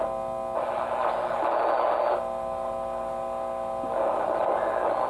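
A 1925 RCA Radiola IIIa's loudspeaker giving hiss, static and a steady hum while its dials are turned. A whistle slides up at the start, and a steady buzzing tone sits in the middle between louder rushes of static: the regenerative set is sweeping across stations on its WD-11 tubes.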